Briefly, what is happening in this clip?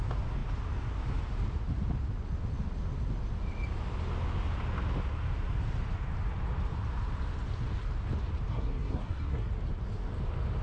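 Wind buffeting the microphone while riding a moving e-bike: a loud, steady low rumble with a few faint knocks.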